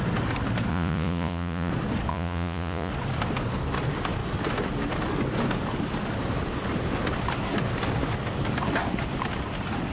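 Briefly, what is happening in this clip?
Steady rushing and splashing of water around a four-wheel drive fording a shallow, rocky river, with many small knocks and rattles throughout.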